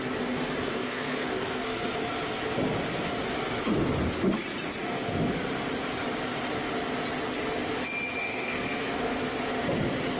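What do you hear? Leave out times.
Stamping press running a progressive deep-drawing die, with a steady machine hum and a few scattered knocks from the press strokes.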